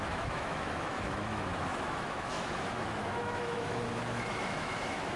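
Steady city traffic noise: car engines running on the streets below, an even wash of sound with a low engine hum.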